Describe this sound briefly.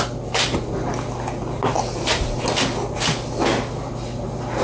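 Close-up eating sounds: irregular soft crunches and mouth noises as vanilla cookies and ice cream are chewed.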